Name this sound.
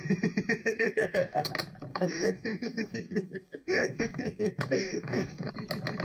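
laughter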